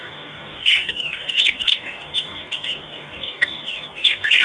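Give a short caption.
Rapid, high-pitched chirping and twittering calls.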